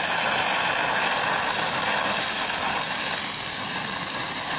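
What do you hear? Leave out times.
Hand-held 'Barbie candle pencil' firework (a pencil sparkler) hissing steadily as it burns and sprays sparks.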